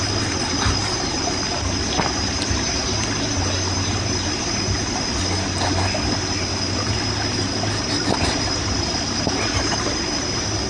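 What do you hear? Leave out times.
Steady high-pitched drone of insects, with a few sharp knocks of a big kitchen knife against a wooden cutting board as raw pork is sliced, four in all.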